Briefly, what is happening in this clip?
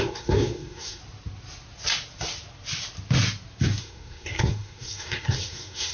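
A spoon stirring and scraping crumbly pastry dough of flour, butter and egg in a plastic mixing bowl: irregular knocks and scrapes.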